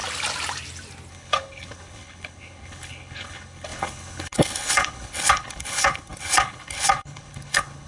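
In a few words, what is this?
knife chopping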